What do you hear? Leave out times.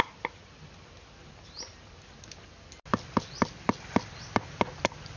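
Cleaver chopping young tamarind pods on a wooden chopping board.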